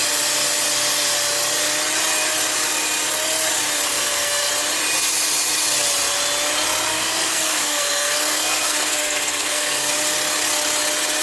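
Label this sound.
angle grinder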